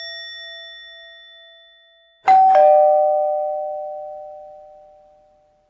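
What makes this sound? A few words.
chime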